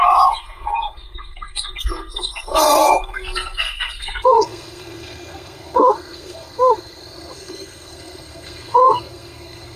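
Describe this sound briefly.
Chinese pond herons calling.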